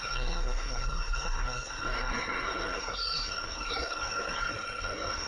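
Tropical forest ambience: a steady insect drone made of several constant high tones, with short bird chirps scattered through it. A brief soft rustle comes about one and a half to two and a half seconds in.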